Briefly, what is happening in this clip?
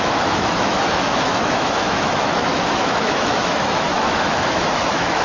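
Tsunami surge water rushing and churning in a steady, loud, unbroken rush.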